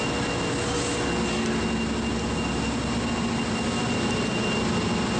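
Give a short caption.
Amtrak EMD F59PHI diesel locomotive idling close by, its 12-cylinder two-stroke engine giving a steady, loud running sound.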